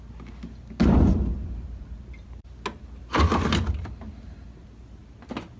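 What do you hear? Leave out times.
Four thuds and sliding knocks from a Maytag washing machine's detergent dispenser drawer being handled.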